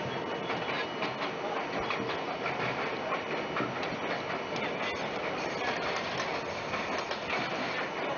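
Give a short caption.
New York City subway train running at speed along elevated track, heard from inside the front car: a steady running noise with scattered clicks.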